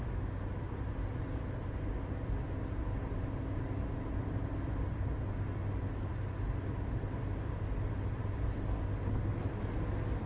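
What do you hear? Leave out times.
Distant engine noise: a steady low rumble with a faint, even hum over it.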